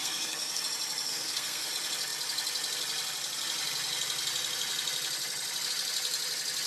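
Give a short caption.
Turning tool cutting a spinning spalted ash bowl blank on a wood lathe.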